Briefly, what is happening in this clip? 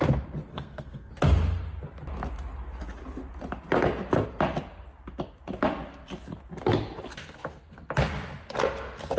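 Interior strip-down of a Volkswagen Caddy: a long run of sharp clicks, knocks and plastic clacks as hand tools loosen a seat-belt anchor bolt and pry plastic trim panels off their clips.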